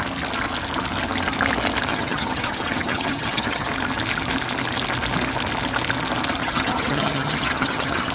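Chicken afritada stew simmering in its tomato sauce in a pan over a gas burner: a steady, even bubbling hiss with fine crackles.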